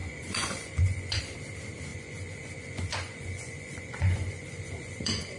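Hands patting and pressing a small ball of dough on a floured granite countertop: about six sharp taps and knocks against the stone, the loudest under half a second in, with soft rubbing between them.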